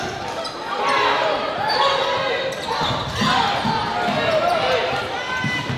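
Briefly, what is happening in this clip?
Sounds of an indoor basketball game in a gym: a ball bouncing on the court, with crowd and players' voices calling throughout.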